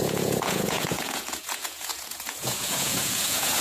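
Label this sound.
falling tree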